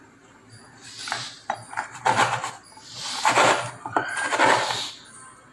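Stainless steel tumbler pressed through a slice of bread and twisted, its rim scraping on a plastic chopping board in a few short bursts as it cuts out a round.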